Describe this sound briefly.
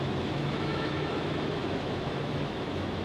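Steady outdoor city noise, a hum of traffic.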